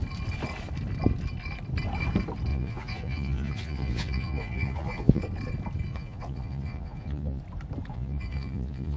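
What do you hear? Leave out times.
Wooden cane fishing poles knocking and clicking against a small wooden boat as they are handled and set, over a steady low rumble of wind and water. Faint steady ringing tones come and go.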